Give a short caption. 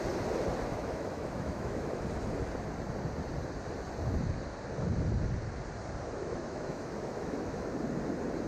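Ocean surf breaking and washing up a sandy beach, a steady rushing wash, with wind rumbling on the microphone.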